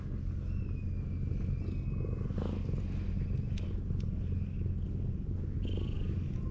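Domestic cat purring steadily, close up, as it is rubbed under the chin: a contented purr.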